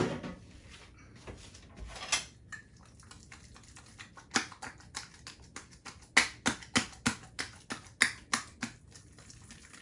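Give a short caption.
Metal spoon tapping and scraping against a ceramic ramekin as thick genfo porridge is pressed into shape, a quick irregular run of small clicks and knocks.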